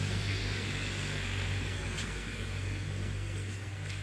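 Street traffic: a vehicle engine running with a steady low hum under a wash of road noise, easing off slightly toward the end.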